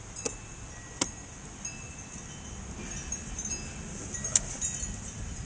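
Light metallic clicks and clinks, a few scattered taps with a short ringing tone, from a metal hose clamp and hand tools being handled.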